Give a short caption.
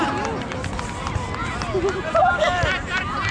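Voices at a youth soccer match heard from the sideline: children calling out on the field and spectators talking, none of it clear enough to make out.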